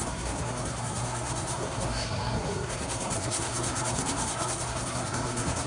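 Graphite pencil shading on sketchbook paper: faint, quick scratchy strokes as the lead is rubbed back and forth, over a low steady hum.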